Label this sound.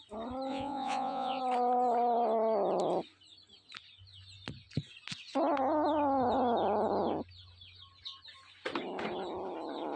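cat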